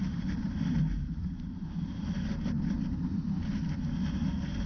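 Front Runner center-console motorboat running through rough, choppy sea: a steady low rumble of engine, wind and rushing water, with a few faint knocks as the hull meets the waves.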